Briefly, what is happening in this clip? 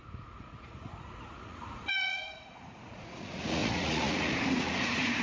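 ONCF passenger train approaching.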